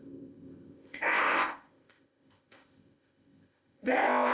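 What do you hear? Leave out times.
A man's strained vocal effort while forcing a heavy Powertwister spring bar shut: a long, low held groan.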